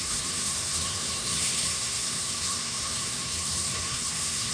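Kitchen tap running steadily as vegetables are rinsed under it.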